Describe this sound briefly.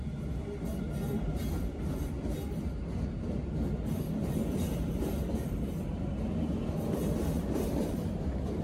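MBTA Red Line subway train running through the station on the far track, its wheels clacking over the rail joints.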